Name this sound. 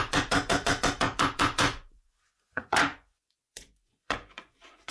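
cleaver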